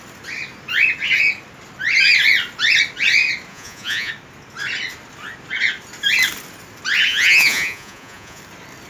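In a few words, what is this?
sun conure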